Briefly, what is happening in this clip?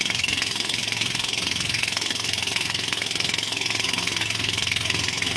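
Engine of the boat towing a banana boat, running steadily at speed over a steady hiss.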